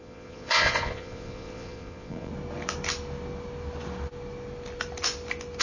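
Metal clinks and clicks of a squeeze-trigger ice cream scoop working and knocking against a stainless steel blender jar, with one sharp ringing clank about half a second in. A faint steady hum runs underneath.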